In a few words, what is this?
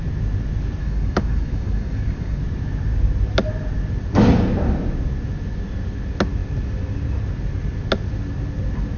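mouse click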